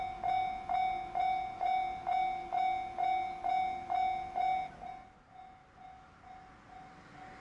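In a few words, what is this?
railway crossing train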